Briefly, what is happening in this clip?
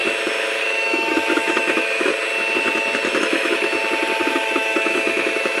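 Philips electric hand mixer running steadily at speed, with a constant motor whine and fast irregular ticking. It is whipping egg whites into meringue while sugar is added.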